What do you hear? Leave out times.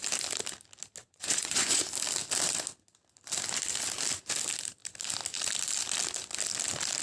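Plastic snack packets crinkling and rustling as they are handled.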